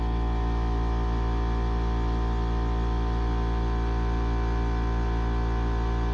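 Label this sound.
hum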